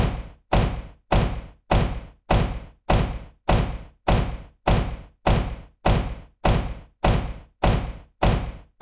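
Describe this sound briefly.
A car door shutting with a solid thunk, repeated over and over at an even, quick pace, each slam starting sharply and dying away fast: a single door-close sound looped.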